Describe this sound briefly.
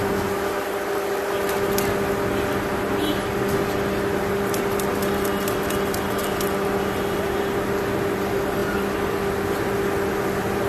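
A steady mechanical hum of constant pitch, like a running motor or engine, over street background noise.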